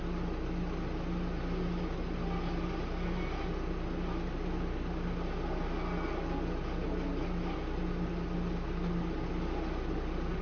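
Truck engine running steadily at an even speed: a constant low hum with no revving.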